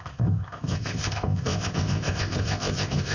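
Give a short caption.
A zucchini grated on a stainless steel box grater over a wooden cutting board: rapid rasping scrapes, stroke after stroke, in long runs broken by short pauses.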